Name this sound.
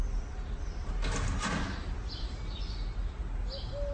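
door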